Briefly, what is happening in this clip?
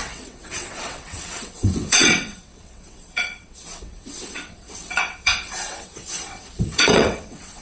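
Camp bed fabric rustling as it is spread out.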